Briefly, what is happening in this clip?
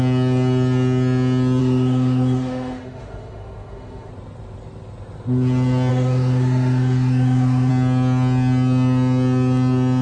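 Deep horn of the passenger ship KM Lawit sounding its departure signal.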